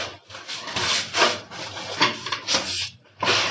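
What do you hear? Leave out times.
Plastering trowel scraping cement mortar.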